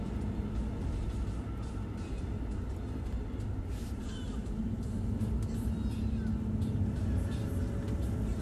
INT. TOURIST BUS
The interior of a tourist bus driving down a highway. There a few bumps in the road.